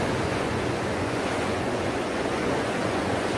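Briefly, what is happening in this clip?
Ocean surf.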